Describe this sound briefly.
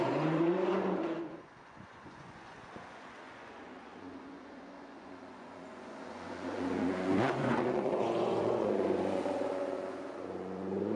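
Lamborghini Gallardo Super Trofeo race car's V10 engine accelerating hard.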